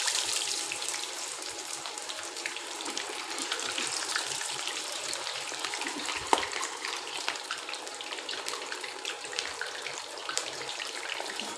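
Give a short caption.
Battered sankara (red snapper) fish pieces deep-frying in hot oil in a kadai: a steady sizzle dense with small crackles as the freshly added pieces give up their moisture.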